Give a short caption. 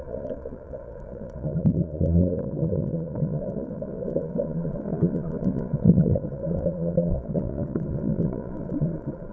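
Muffled underwater sound of a scuba diver breathing through a regulator.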